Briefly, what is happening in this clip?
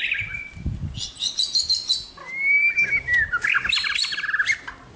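Caged white-rumped shamas (murai batu) singing almost without pause: loud, varied whistled phrases with rising and falling glides and quick trills.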